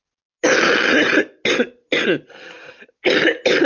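A person coughing in a fit: one long, harsh cough about half a second in, then four shorter coughs in quick succession.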